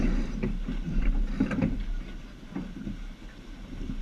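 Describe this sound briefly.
Wind buffeting the microphone and water rushing along the hull of a J/105 keelboat under sail, a steady rumbling wash that swells louder in gusts.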